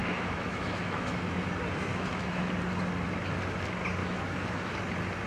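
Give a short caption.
A steady low engine hum, one unchanging pitch, over an even wash of outdoor noise.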